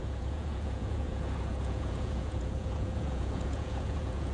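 Boat engine running steadily as the vessel moves along under way, a constant low drone with a faint steady hum above it.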